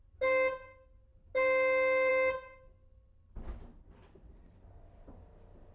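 2018 Tesla Model 3 horn sounded twice, a short toot and then a steady blast of about a second, on one pitch; the owner finds the horn sounding weak. A thump follows a second or so later.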